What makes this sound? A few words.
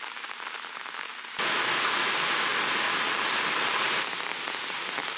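rain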